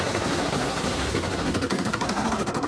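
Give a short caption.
Automatic car wash brushes heard from inside the car: spinning cloth strips slapping and scrubbing over the windows and body, with water spray, in a loud, dense noise.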